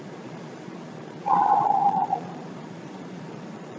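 A weightlifter's short strained grunt during a barbell rep, lasting about a second and starting a little before the middle, over a steady faint hiss.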